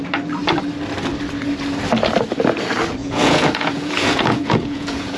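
An endoscope camera's coiled cable lifted out of its cardboard box and a phone handled on a wooden table: a string of light clicks and knocks over a steady low hum.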